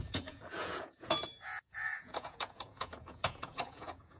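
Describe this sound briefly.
Metal clicks and clanks of a door's steel barrel bolt and hasp being worked and a small padlock being handled and latched.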